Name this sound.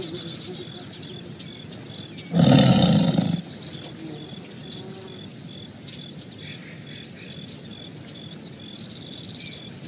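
tiger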